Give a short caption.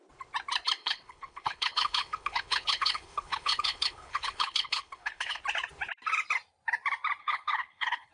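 Common moorhen calling in rapid runs of short, sharp notes.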